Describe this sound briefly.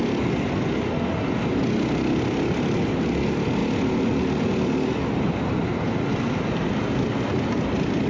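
The four-engine go-kart's four small engines (848cc combined) running steadily under throttle as the kart drives, heard from on board.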